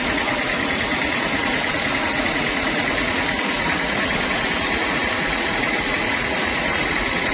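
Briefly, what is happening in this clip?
Band sawmill blade cutting lengthwise through a teak log, the saw and its drive running steadily with a constant high-pitched whine over the machine's hum.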